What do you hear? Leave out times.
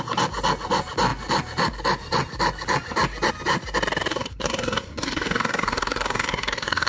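Hand fretsaw cutting plywood.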